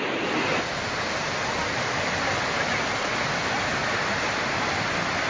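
Rushing river water in flood: a steady, even rush whose tone shifts about a second in.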